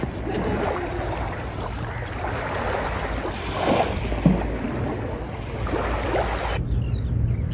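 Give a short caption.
Shoreline ambience: a steady wash of gentle surf.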